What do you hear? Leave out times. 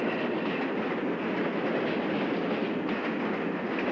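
Train running through a tunnel.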